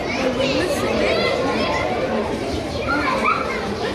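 Overlapping chatter of several people, children's voices among them, with no single clear speaker.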